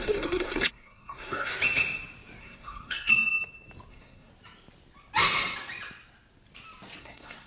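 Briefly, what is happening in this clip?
Border Collie puppies playing on a tile floor: irregular scuffling and scrabbling, with an empty plastic bottle crackling and knocking as a puppy pushes it about.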